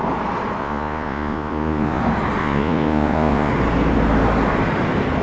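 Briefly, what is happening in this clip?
KiHa 40/48-series diesel railcar approaching on the track.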